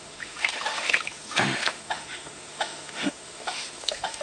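Shallow muddy water splashing and trickling as a plastic-bottle fish trap is pushed into it, in irregular small splashes and dribbles, the loudest about one and a half seconds in.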